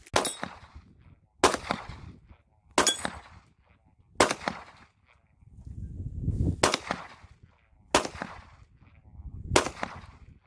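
Semi-automatic pistol fired eight times in slow, deliberate single shots, about one every second and a half, with a longer pause near the middle. Each shot is a sharp crack with a brief ring-out.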